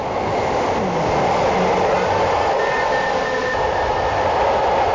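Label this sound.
train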